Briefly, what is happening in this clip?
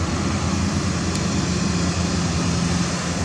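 Heavy diesel engine idling with a steady low hum.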